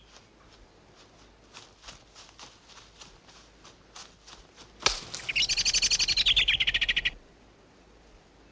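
Light crackling steps through dry twigs and leaf litter, then a sharp crack about four and a half seconds in. Right after, a bird gives a loud, rapid rattling call for about two seconds, dropping in pitch partway through. A few soft bird chirps come near the end.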